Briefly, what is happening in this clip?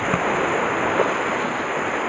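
Sea surf washing against shoreline rocks, a steady rush of wave noise with some wind on the microphone.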